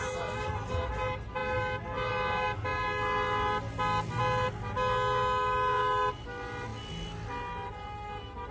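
Several car horns honking, with long held blasts that overlap and break off, over the low rumble of road traffic. The honking drops off to a fainter level about six seconds in.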